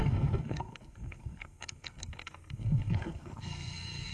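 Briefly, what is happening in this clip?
Scuba diver breathing underwater through a regulator.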